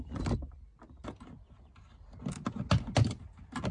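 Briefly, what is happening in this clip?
Handling noise under a car's dashboard: sharp plastic clicks, knocks and scrapes come in bursts as a trim cover is pried off the OBD socket with a plastic pry tool and a fault code reader's plug is fitted.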